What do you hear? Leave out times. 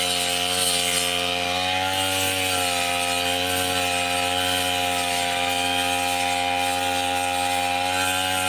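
Backpack brush cutter's petrol engine running at high speed while cutting tall, wet grass. Its pitch dips briefly now and then as the cutting head bites into the grass.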